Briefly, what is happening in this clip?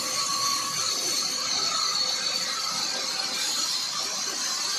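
Large vertical band saw running and ripping a bark-covered log lengthwise, a steady high whine and hiss of the blade in the wood.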